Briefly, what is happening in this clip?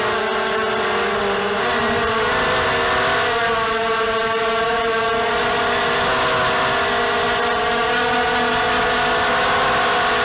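ZMR mini quadcopter's brushless motors and propellers whining as heard from its onboard camera, the pitch drifting with throttle during acro flight.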